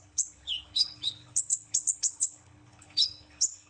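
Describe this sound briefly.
Caged male sunbird (the 'kolibri ninja' of Indonesian bird-keepers) singing non-stop.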